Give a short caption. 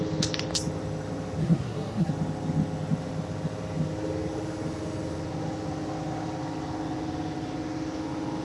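Steady machine hum made of several held tones over a low uneven rumble, its pitch shifting slightly now and then.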